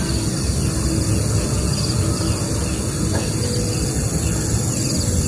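Steady outdoor night ambience: a continuous low rumbling noise, with a faint high chirping repeating through it.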